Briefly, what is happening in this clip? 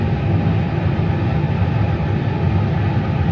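A steady low machine hum from a running kitchen appliance.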